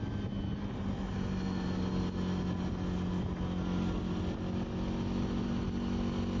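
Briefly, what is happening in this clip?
Honda ATV engine running under way.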